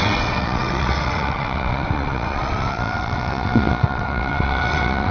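Radio-controlled model Avro Vulcan flying overhead, its motor a steady whine that rises slightly in pitch about two and a half seconds in.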